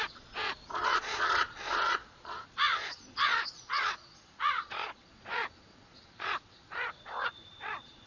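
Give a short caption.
Crows cawing.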